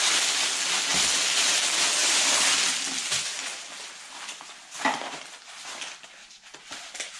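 Clear plastic packaging bag crinkling as a folded tactical vest is pulled out of it, loudest about two and a half seconds in. After that, softer rustling of the vest's fabric and straps with a few light knocks.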